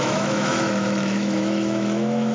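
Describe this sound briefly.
Engines of lifted mud trucks running hard as they drive through a mud pit, the revs rising and falling over and over while the tyres spin in the mud.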